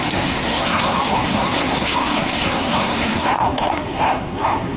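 Water running from a bathroom tap as a steady hiss, stopping about three and a half seconds in. A few short dog barks follow.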